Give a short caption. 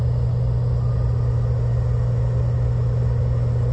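Caterpillar 938G wheel loader's diesel engine running steadily under load, driving a front-mounted two-stage snow blower as it cuts into a snow bank. A constant deep hum with an even rush of noise over it, unchanging in level.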